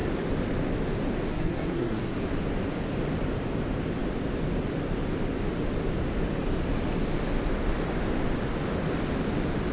Sagunto, Valencia, España - Windy Beach
Windy Beach recording